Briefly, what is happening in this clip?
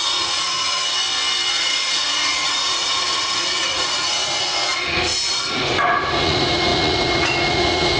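Delta table saw ripping rough-sawn one-inch boards, the blade cutting through wood over the steady run of a dust collector.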